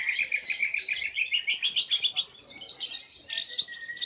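Caged green leafbirds (cucak ijo) singing: a fast run of sharp repeated chirps, about seven a second, then after a short break a more varied phrase with a held whistled note near the end.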